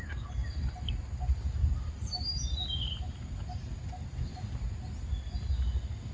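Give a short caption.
Outdoor forest ambience.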